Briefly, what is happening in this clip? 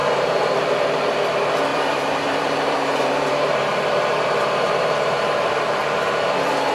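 75 hp Kubota tractor's diesel engine running steadily under load, with its rotary tiller working through soil and overgrown weeds, heard from inside the closed cab.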